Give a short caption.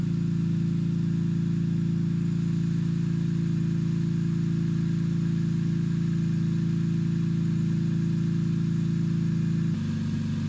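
BMW E46 M3's S54 straight-six engine idling steadily.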